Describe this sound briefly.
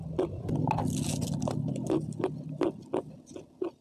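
Crunching bites and chewing of dry Hyderabadi khadi, a chalky white edible clay.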